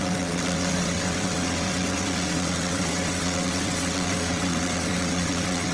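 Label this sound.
welding generator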